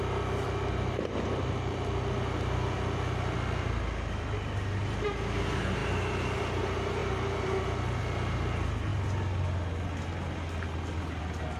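Yamaha Mio Aerox S 155 scooter riding along in traffic: a steady engine hum under road and wind noise.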